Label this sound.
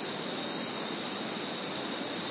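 hooting animal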